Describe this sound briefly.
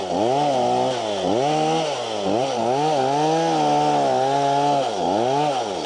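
Stihl chainsaw engine revving up and down over and over while cutting through brush and small stems.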